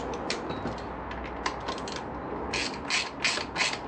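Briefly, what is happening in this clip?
Hand socket ratchet clicking as it runs down the bolts of the top cam chain tensioner guide on a Honda VFR800 engine. A few scattered clicks come first.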